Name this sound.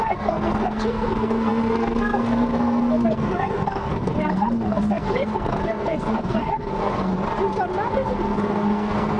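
rally car engine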